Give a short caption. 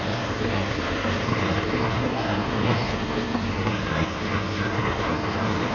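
Amtrak passenger train passing close by at speed.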